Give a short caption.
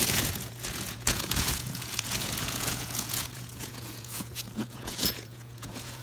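Thin clear plastic packaging bag crinkling and tearing as a camera backpack is pulled from it.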